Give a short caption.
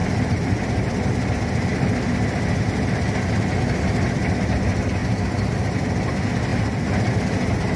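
Combine harvester cutting triticale: its engine and threshing machinery run steadily, heard from the operator's seat, with a thin steady whine above the low drone.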